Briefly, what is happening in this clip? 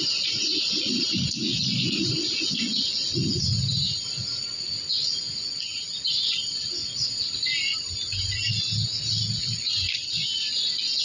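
Many birds chirping in a dense, continuous chorus, mixed with insects. Underneath, an irregular low rumble comes and goes.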